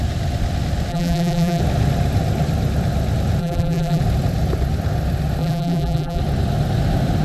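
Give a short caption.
2019 Ford F-250 XL's V8 engine, heard from the open engine bay, starting up and settling into a steady idle.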